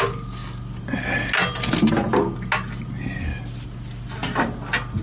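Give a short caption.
Metal clinks and clanks as the boiler's bolted burner door is worked loose and swung open.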